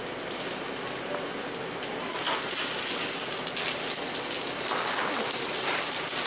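Water spraying from a garden hose onto a packed-dirt yard, a steady hiss and patter like rain on the ground. It grows louder about two seconds in.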